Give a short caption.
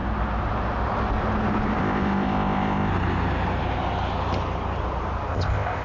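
Highway traffic: a pickup truck drives past.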